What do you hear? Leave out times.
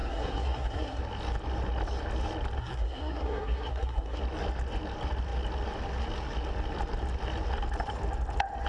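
Mountain bike riding down a dirt forest trail, heard through an action camera's microphone: steady wind rumble and tyre noise on the dirt, with scattered sharp knocks and rattles as the bike goes over bumps.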